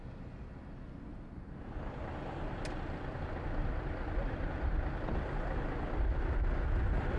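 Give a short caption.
Vehicle noise.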